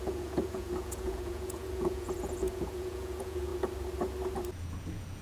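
Boat engine idling: a steady hum over a low rumble, with scattered light clicks and knocks. The hum cuts off about four and a half seconds in.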